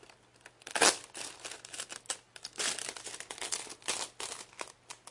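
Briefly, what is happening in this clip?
Clear plastic shrink-wrap being peeled and torn off a DVD case, crinkling and crackling irregularly with sharp clicks.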